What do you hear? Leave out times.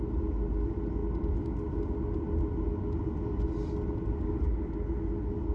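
Inside the cabin of a Boeing 737 MAX 8 taxiing: the steady hum of its CFM LEAP-1B engines at low taxi thrust over a constant low rumble.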